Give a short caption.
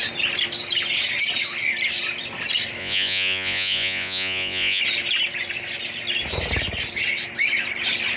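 A flock of budgerigars chattering, a dense, unbroken mix of high chirps, warbles and squawks.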